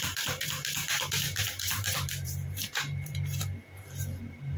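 A deck of cartomancy cards being shuffled by hand: a quick run of soft card flicks and clicks for about two seconds, then a few single card snaps.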